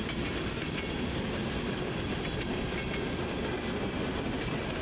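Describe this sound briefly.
CSX mixed freight train's cars (covered hoppers, centerbeam flatcars, boxcars) rolling past at steady speed: a continuous low rumble of steel wheels on rail with faint repeated clicks.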